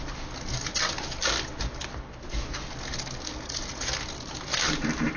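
Trading-card pack wrappers crinkling and tearing as packs are opened by hand, with the cards handled between the fingers. It comes as a series of short rustles, the loudest near the end.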